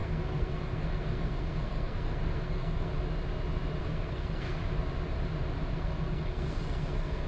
Haishan Station, New Taipei Cuty - In the station platform
In the station platform
Binaural recordings
Sony PCM D50 + Soundman OKM II
New Taipei City, Taiwan, 17 June 2012